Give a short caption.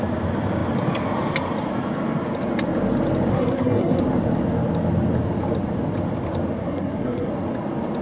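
Car driving at low speed, heard from inside the cabin: steady engine and road noise with a few small knocks.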